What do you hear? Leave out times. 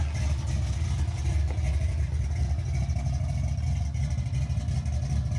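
Muscle-car engines running loud and rough, led by a classic Ford Mustang.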